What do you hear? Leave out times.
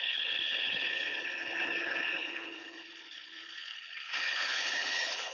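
Bandsaw blade cutting through a wooden board.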